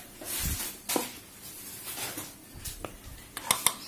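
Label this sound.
kitchenware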